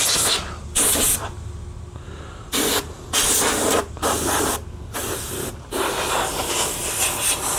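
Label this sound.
compressed air can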